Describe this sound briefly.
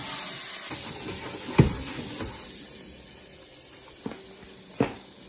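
Olive oil and a pat of unsalted butter sizzling in a stainless steel sauté pan as the pan is swirled.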